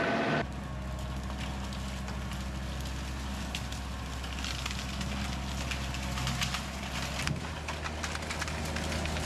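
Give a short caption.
Kubota tractor's diesel engine working under load as its front-end loader pushes through bamboo, with bamboo canes cracking and splintering throughout.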